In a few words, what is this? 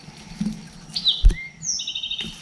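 songbird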